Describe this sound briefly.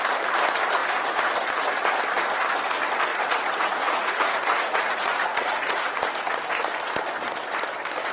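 A large crowd applauding, dense clapping that holds steady without a break.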